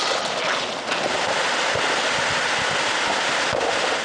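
Steady hiss-like rushing noise with a few short knocks, the sharpest about three and a half seconds in. It cuts off abruptly just before the end.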